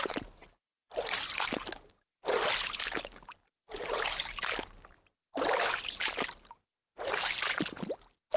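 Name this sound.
water splash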